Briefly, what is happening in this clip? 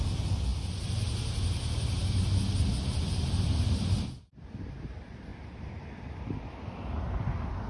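Outdoor street ambience: a steady hiss of road traffic with wind buffeting the microphone.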